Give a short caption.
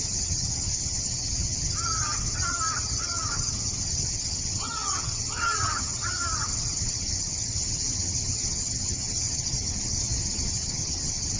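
A crow cawing in two runs of three harsh, downward-arching caws.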